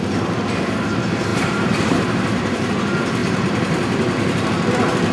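Several rental go-kart engines running together at a steady idle, a dense, continuous mechanical drone.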